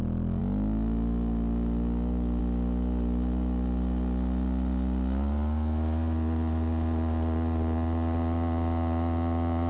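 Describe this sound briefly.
Small motor vehicle's engine running loud and steady while driving across snow, its pitch stepping up as it speeds up.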